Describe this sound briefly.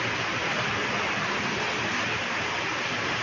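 Water from a sheer-descent waterfall feature pouring into a swimming pool: a steady splashing rush of water.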